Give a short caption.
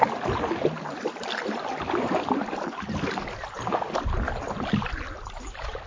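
Kayak paddle strokes through river water, the blades splashing and dripping over many strokes.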